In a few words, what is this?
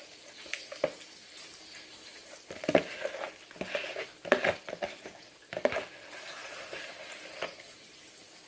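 spoon in pot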